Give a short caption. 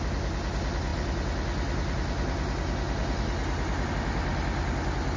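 Wirtgen W1900 cold milling machine's diesel engine idling steadily.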